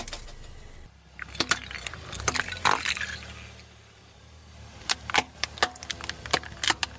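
Hard plastic toys cracking and snapping under a car tyre: a run of sharp cracks and clicks, thickest in the last few seconds, over a low steady rumble.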